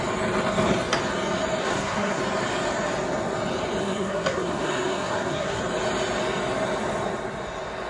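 Blazer butane kitchen torch burning with a steady hiss of its blue flame, caramelizing the sweetener topping of a crème brûlée. The sound eases slightly near the end.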